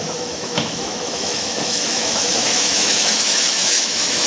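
Narrow-gauge saddle-tank steam locomotive moving off with its cylinder drain cocks open, steam hissing out around the wheels and growing louder from about two seconds in. A couple of short clicks in the first second.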